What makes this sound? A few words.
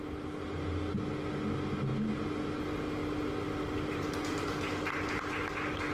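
applause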